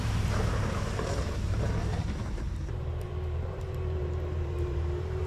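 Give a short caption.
A snowplow pickup truck runs past pushing heavy wet snow, its engine and the noise of the blade and tyres through slush heard together.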